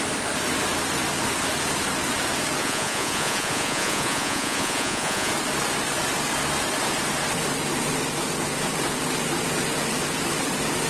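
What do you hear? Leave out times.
Stone-crushing plant running: a jaw crusher belt-driven by an electric motor, with conveyor belts carrying crushed stone, makes a loud, steady noise.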